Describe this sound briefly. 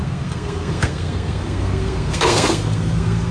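Low street rumble.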